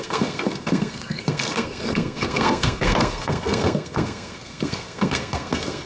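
Footsteps on a wooden floor and scattered light knocks as furniture is handled, with a heavier thump about three seconds in.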